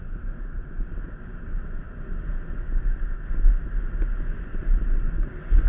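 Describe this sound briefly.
Mountain bike ridden fast down a dirt singletrack: wind buffets the camera microphone while the tyres rumble and the bike rattles over the trail.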